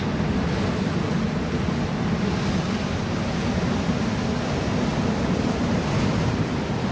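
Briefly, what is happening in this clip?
Ocean surf breaking and washing over a boulder rock wall, with wind buffeting the microphone.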